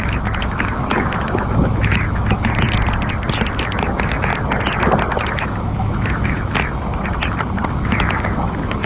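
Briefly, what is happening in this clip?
Steady heavy rain falling on open water and a small boat, full of quick sharp ticks of drops, over a steady low rumble.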